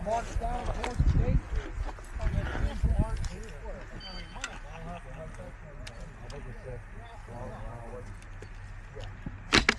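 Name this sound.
rifle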